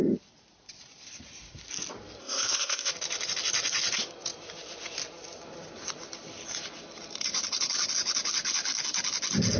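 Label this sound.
handling noise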